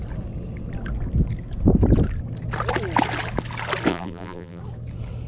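A hooked redfish thrashing and splashing at the water's surface as it is landed and lifted out by hand with a lip grip, with a burst of splashing about one and a half seconds in and choppier splashing near the middle. Wind and lapping water run underneath.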